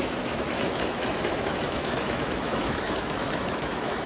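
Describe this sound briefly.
G-scale live-steam model train running past on the track: a steady rolling, rushing noise that swells a little as the cars pass close.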